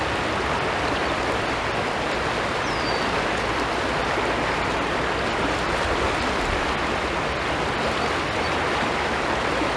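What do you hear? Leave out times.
Steady rushing of a creek's running water.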